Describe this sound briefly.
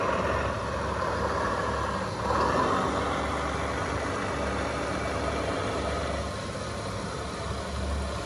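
Diesel truck engine sound from an RC model truck's sound module, running with the revs shifting up and down.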